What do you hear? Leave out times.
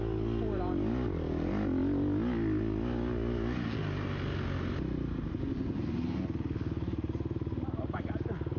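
Gas Gas EX250F four-stroke single-cylinder dirt bike engine, heard up close from the moving bike, ridden hard with the revs rising and falling through throttle and gear changes.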